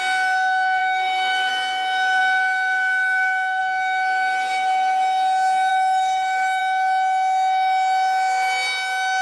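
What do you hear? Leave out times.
Federal Signal 2001-130 rotating outdoor warning siren sounding a steady, single-pitched alert tone for a test. Its horn turns on the pole, so the loud tone swells and fades gently as it sweeps round.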